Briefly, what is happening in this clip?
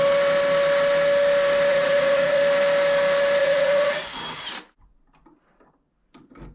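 A power drill starts with a few short trigger pulses.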